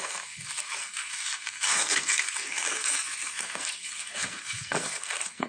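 Black plastic polybag planter and plant leaves rustling and crinkling as they are handled, in irregular scrapes with a sharper crackle about two seconds in.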